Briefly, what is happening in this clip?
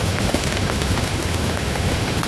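Light rain falling on the fallen leaves of the forest floor.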